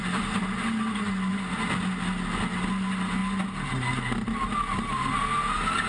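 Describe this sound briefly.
VW Beetle rallycross Supercar's engine driven hard, its pitch climbing and dropping again and again as it runs up through the gears and lifts, heard in several cuts, on board for the last part.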